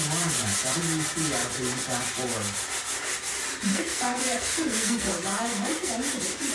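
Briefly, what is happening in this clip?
Hand sanding with 180-grit sandpaper on a curved wooden case side: continuous back-and-forth rubbing strokes, with two short pauses.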